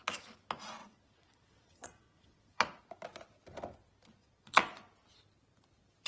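Chef's knife cutting vegetable stalks on a wooden cutting board: scattered, irregular knocks of the blade against the board, with pauses between strokes and the loudest knock about four and a half seconds in.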